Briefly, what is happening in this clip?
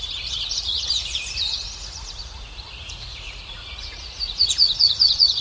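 Songbirds singing.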